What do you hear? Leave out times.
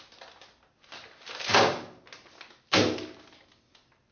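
A perforated metal drum insert being fitted into a plastic-bag-lined dust collector drum: the plastic bag crinkles and metal scrapes.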